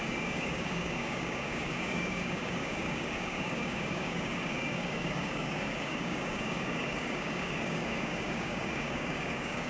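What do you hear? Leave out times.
ChS7 electric locomotive pulling its passenger train out of the station: a steady hum and whine from the locomotive, with the coaches' wheels rolling over the rails.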